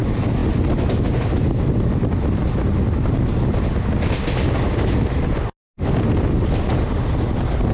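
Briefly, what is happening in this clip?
Rumble of a passenger train running at speed, with wind buffeting the microphone.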